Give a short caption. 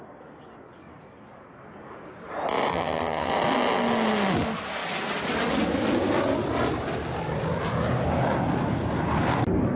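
F-16 Fighting Falcon jet flying overhead.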